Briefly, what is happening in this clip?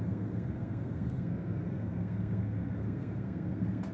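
Bus engine running with a steady low hum, heard from inside the passenger cabin.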